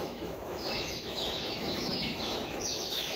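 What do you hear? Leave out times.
Small birds chirping over and over in quick high notes.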